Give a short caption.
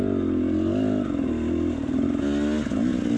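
Enduro motorcycle engine heard up close, revving up and down over and over as the bike picks its way up rough, rocky ground.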